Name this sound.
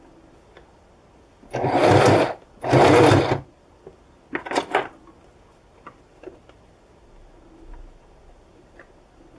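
sewing machine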